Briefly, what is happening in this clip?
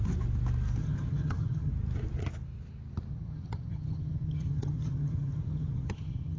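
Basketball being dribbled on a plastic tile court.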